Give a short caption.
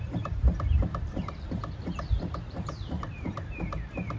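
Small 1920s Kyko hot air (Stirling) engine running.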